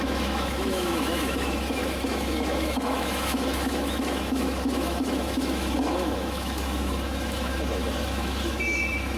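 Water trickling and dripping from a polar bear's wet fur as it climbs out of the pool onto a concrete ledge, with a run of short splashy sounds about three and a half to five and a half seconds in.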